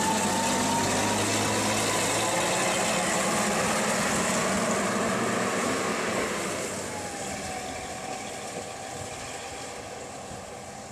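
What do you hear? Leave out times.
Köf II diesel shunting locomotive's engine running steadily, with a whine that wavers and dips in pitch.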